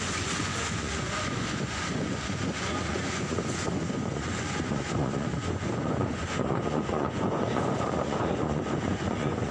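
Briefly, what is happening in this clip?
Steady noise heard from inside a moving vehicle: a constant rumble with a faint, even high tone above it.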